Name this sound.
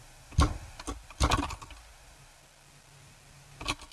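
computer keyboard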